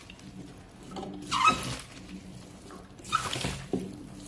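Hands tossing and turning chopped raw tomatoes and onions in a stainless steel pot: soft wet squelches and rustles in a few short bursts, the loudest about one and a half seconds in.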